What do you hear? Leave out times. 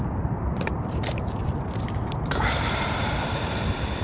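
Hands rummaging through a soft tackle bag of bait jars and lures: scattered clicks and scrapes of plastic jars and gear over a steady low rumble.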